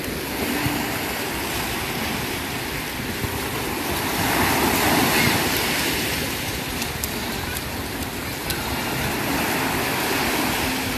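Small sea waves breaking and washing up a sandy beach, with wind buffeting the microphone. The surf swells louder about four to six seconds in.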